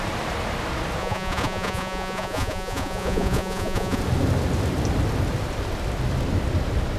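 Thunder rumbling low and long over steady rain, the rumble swelling a little about three and a half seconds in.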